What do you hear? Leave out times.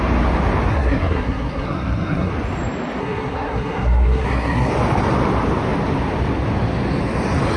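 Street ambience of road traffic, overlaid by wind buffeting the microphone as a low rumble.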